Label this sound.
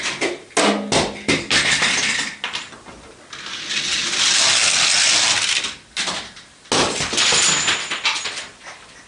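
toy cars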